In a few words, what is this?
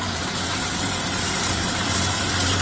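combine harvester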